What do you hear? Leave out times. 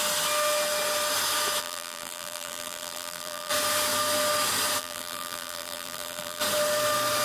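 CNC wood router spindle running at speed while its bit carves a relief pattern into a wooden board: a steady whine over the hiss of the cutting.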